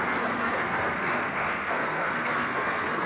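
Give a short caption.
A crowd applauding, with steady clapping throughout.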